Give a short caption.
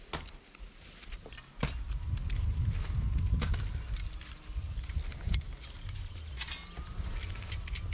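Metal climbing and rigging hardware clinking, with scattered knocks and rustles as a roped log section is handled up in the tree.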